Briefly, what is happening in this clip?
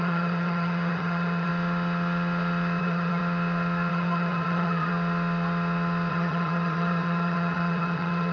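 Portable fire pump's engine running steadily under load, pumping water out to the hose line, with one constant tone.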